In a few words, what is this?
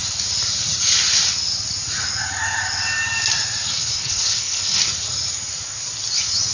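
rooster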